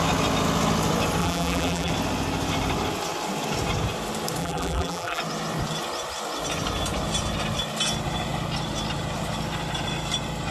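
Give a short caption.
Kubota MU5502 tractor's four-cylinder diesel engine running under load as it pulls a plough through dry soil.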